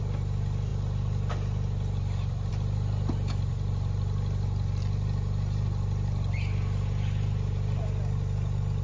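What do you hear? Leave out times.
Steady low rumble of street traffic, unchanging throughout, with a few faint clicks.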